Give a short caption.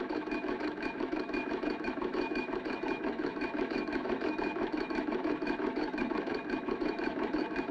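Small hand-cranked sewing machine running as its handwheel is turned, stitching with a fast, even mechanical rattle.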